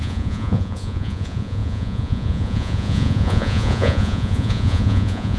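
A steady low rumble that grows slightly louder over the few seconds, with a couple of faint clicks.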